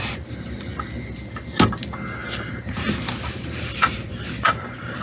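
Hard plastic graded-card slabs being handled, with four sharp clicks: one about one and a half seconds in, and three more over the last second and a half.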